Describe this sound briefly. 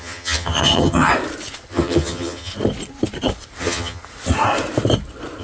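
Loose bricks knocking and scraping against each other and the brick floor as they are pushed up against a wall by hand, with chickens calling close by.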